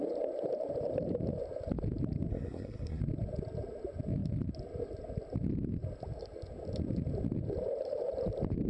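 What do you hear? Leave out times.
Water noise picked up by a camera held underwater: a dull, low rushing and sloshing against the housing that swells and fades irregularly.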